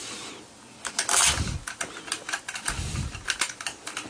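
Light clicking and clinking of a hand tool and small screws being handled at a scooter's rear hub motor, with a louder clink about one and a half seconds in and a soft knock near three seconds.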